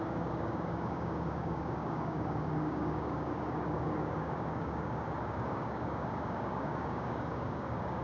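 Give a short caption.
Steady outdoor roar of distant road traffic.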